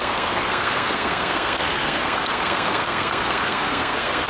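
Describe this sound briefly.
Heavy rain falling steadily: a dense hiss with scattered sharp drop ticks.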